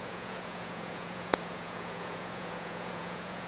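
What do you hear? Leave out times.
Steady hiss of static on the helicopter's intercom and radio audio feed.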